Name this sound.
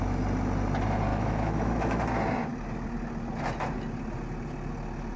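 backhoe loader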